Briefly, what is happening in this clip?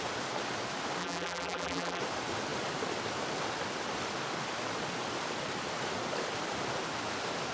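A large waterfall: several wide torrents of water falling down a rock cliff, giving a steady, even rush of water noise with little deep rumble.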